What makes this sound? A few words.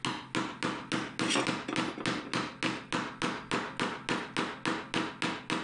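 hammer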